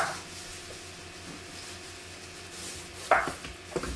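A few scattered knocks and clatters of kitchen utensils and dishes being handled at a counter, one near the start and two close together near the end, over a steady low hum.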